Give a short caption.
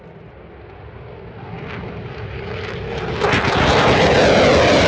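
Military fighter jets taking off and climbing out.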